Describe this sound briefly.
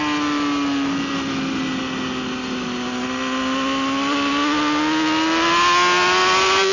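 BMW S1000RR inline-four superbike engine heard onboard at high revs. The pitch eases.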